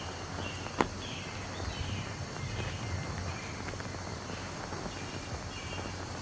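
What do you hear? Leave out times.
Old film soundtrack ambience: a steady hiss with faint high chirping and a few scattered footstep scuffs and clicks.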